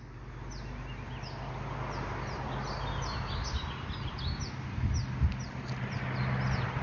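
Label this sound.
birds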